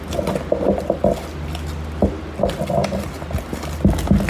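Cardboard trading-card blaster boxes and foil packs being handled on a table: scattered taps and knocks, one sharp knock a little past halfway and a quicker run of them near the end.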